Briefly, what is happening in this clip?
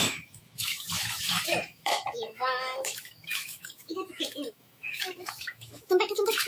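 Water splashing and sloshing in a small inflatable paddling pool as a toddler's hands slap and stir it, in irregular bursts.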